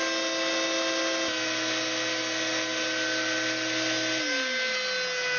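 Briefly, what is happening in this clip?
Handheld rotary tool and a shop vacuum running together while gelcoat cracks are opened up, the vacuum hose held at the work to catch the dust.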